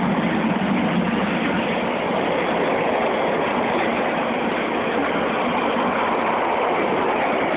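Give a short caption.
A long freight train of container flat wagons rolling past at steady speed: a continuous loud rumble of steel wheels on the rails.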